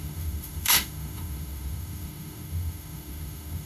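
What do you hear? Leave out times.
A few light, sharp clicks from handling a polymer clay tissue blade and clay on a cutting mat.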